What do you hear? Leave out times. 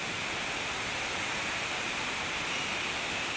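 Steady rush of a waterfall and its rocky stream: an even, unbroken hiss of falling and running water.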